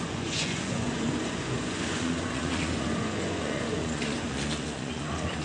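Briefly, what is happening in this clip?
Outboard engines of small passenger speedboats running as the boats move off, a steady drone over the hiss of water.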